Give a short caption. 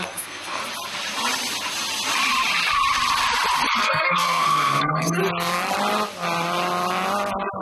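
Renault Clio rally car engine revving up and down as it is driven hard through a tight tarmac corner.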